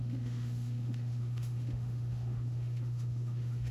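Steady low electrical hum with faint scattered ticks.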